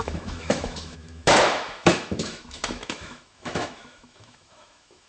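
A single loud handgun shot about one and a half seconds in, echoing briefly in a small room, followed by a second sharp crack and quieter knocks that fade away.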